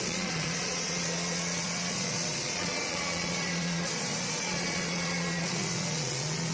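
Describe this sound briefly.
Kawasaki Versys-X 300's 296 cc parallel-twin engine on a chassis dyno: first revved up and down in short blips.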